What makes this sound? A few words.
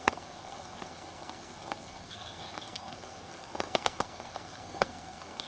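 ambient noise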